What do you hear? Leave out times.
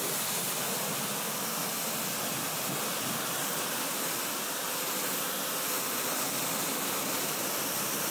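Steady hiss of water spraying from a nozzle onto a car's waxed paintwork.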